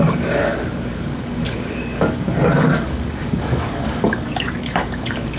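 A plastic spoon scraping and clattering in a large pot as the last of the chicken bone broth and bones is scooped out, with a knock a little after two and a half seconds in. Then broth drips through a strainer into a metal bowl in a few small drips.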